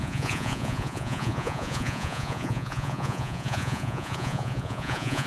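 Shallow seawater sloshing around wading legs, over a steady low drone that pulses faintly and does not change.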